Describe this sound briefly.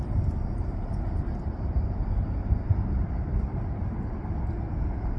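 Wind rumbling on the microphone: a low, unsteady rumble that keeps rising and falling in loudness.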